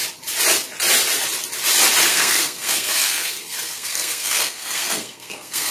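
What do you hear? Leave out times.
Plastic piping bag crinkling and rustling as it is handled and twisted, in an irregular run of rustles.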